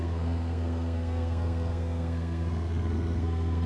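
Cessna 172SP's four-cylinder Lycoming engine and propeller droning steadily in flight, heard inside the cabin. The pitch holds level throughout, with no change in power.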